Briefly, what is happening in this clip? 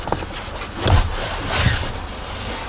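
Thumps and clunks of a Lada Granta Liftback's rear seat being folded and handled.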